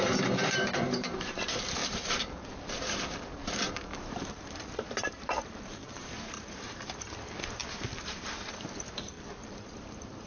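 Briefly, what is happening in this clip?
Metallic clinks and rattles from a small steel wood stove's door and fittings being handled, in three clusters.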